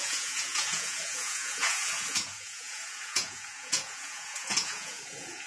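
Seafood sizzling and bubbling in a steel wok, louder in the first half. A metal spatula clinks and scrapes sharply against the wok several times as the food is stirred.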